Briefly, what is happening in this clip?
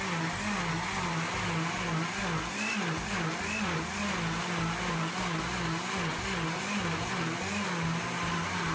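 Philips countertop blender motor running under load, blending strawberries, banana and partly frozen soy milk.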